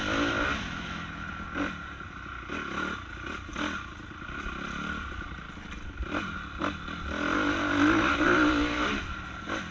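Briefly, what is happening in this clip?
A 2016 Honda CRF250R's single-cylinder four-stroke engine revving up and down with the throttle as the dirt bike is ridden hard over rough ground.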